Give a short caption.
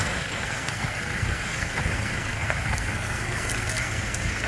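Motor vehicle engines running at low speed in a slow convoy, with people's voices in the background.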